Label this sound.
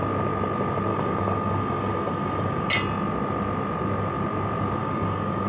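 machine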